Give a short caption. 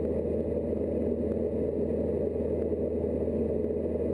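Diamond DA40 light aircraft's piston engine and propeller droning steadily in flight, heard from inside the cockpit.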